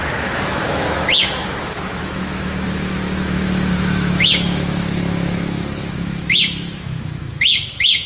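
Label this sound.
bird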